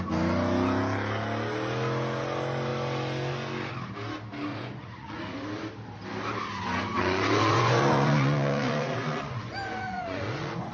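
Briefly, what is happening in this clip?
Pickup truck doing donuts in a burnout: its engine revs up and falls back several times over the steady screech of spinning tyres.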